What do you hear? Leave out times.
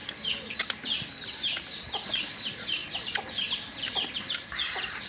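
Chicks peeping.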